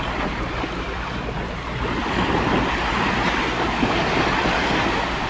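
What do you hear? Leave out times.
Ocean surf on a beach.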